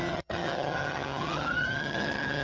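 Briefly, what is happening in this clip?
Police siren on wail, heard from inside a moving patrol car.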